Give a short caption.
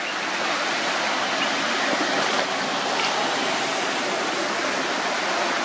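Steady rush of splashing water as vehicles drive through floodwater covering the road, their tyres throwing up spray.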